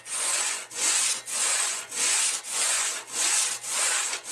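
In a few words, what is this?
hand saw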